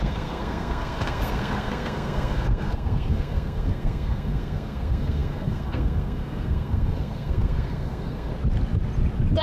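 Wind buffeting the microphone, a loud gusty rumble. A short voice is heard just before the end.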